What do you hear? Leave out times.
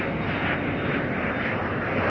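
Jet airliner in flight: steady engine rumble and hiss with a slow wavering in its upper range.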